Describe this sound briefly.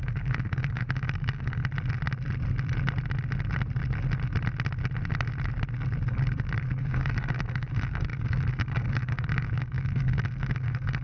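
Steady wind rush on a bike-mounted camera's microphone, mixed with the rumble of road-bike tyres on rough, gravelly asphalt while riding.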